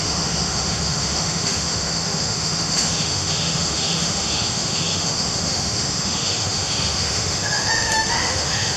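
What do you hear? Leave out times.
Forest ambience: a steady high-pitched insect drone over a low hum.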